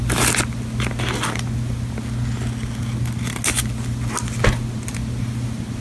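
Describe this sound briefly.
Clear plastic packaging crinkling and rustling in intermittent bursts as it is handled and opened.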